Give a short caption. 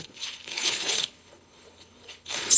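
Metal barber-chair footrest assembly being handled and turned over on a cardboard-covered bench: scrapes, rubs and knocks.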